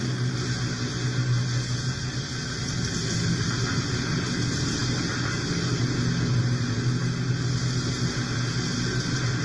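Loud, steady droning noise: a strong low hum under a dense hiss, unchanging throughout.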